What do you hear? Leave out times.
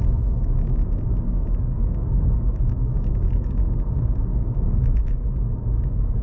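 Steady low rumble of road and engine noise heard inside a moving car's cabin, with tyre noise over the road surface.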